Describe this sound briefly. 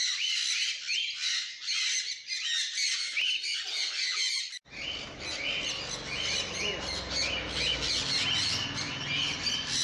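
A flock of sun conures squawking and screeching together in a dense, overlapping chorus of shrill calls.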